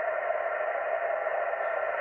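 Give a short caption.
Yaesu HF transceiver in CW mode on 7.030 MHz, its speaker giving a steady hiss of band noise through the receive filter, strongest at a middle pitch, with no clear Morse keying.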